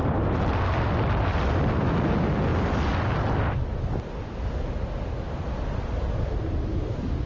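Wind rushing over the microphone of a paraglider pilot's harness-mounted camera in flight: a loud, buffeting rush that suddenly drops to a softer, duller rush a little under four seconds in.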